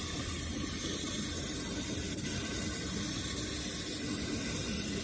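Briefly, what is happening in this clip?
Fiber laser cutting head cutting holes in 3 mm mild steel plate: a steady, high hiss of the assist-gas jet and the cut.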